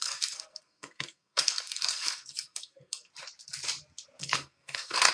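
Plastic and foil wrappers from an Upper Deck Black Diamond hockey card box crinkling and tearing in irregular bursts as the box is unwrapped by hand.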